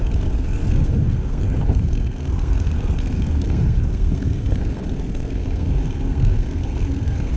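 Steady low wind rumble on the microphone of a camera riding on a mountain bike going down a dirt trail, mixed with tyre noise on the dirt and small rattles from the bike.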